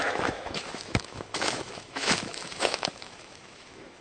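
Footsteps crunching through leaf litter and undergrowth on a forest floor at an uneven walking pace, with a sharp click about a second in.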